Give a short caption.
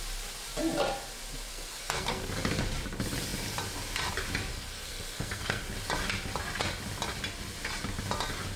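Chicken sizzling in a hot wok, stirred and tossed with a metal wok spatula and ladle.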